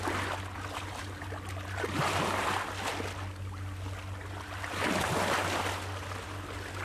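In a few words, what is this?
waves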